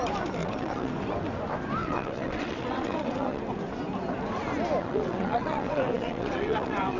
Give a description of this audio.
a rollercoster for one person at a time, the cart were pulled to a high point and took than his way along the rails